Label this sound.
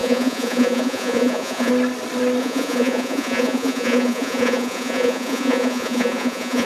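electric motor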